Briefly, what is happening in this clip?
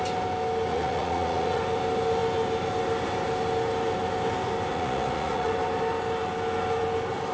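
Beaver sawdust-making machine running steadily, its stationary electric motor driving the rotor: a constant whine over an even mechanical rumble as it grinds wood and blows sawdust out of its discharge chute.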